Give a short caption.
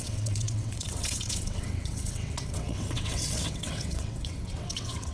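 Rain dripping and splashing on wet concrete: scattered sharp drips over a patchy wash of falling water.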